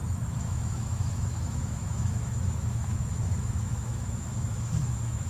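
Insects shrilling in a steady, unbroken high-pitched drone, over a constant low rumble.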